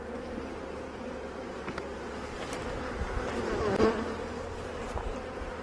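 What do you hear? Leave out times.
Honeybees from a large, strong colony buzzing steadily over an open hive, one continuous hum.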